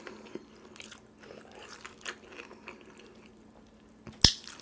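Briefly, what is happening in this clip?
Close-miked eating sounds of fried chicken: chewing, lip smacks and wet mouth clicks as meat is picked and sucked off a bone.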